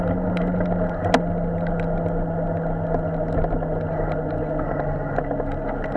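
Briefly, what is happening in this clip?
Bicycle ride on wet city streets.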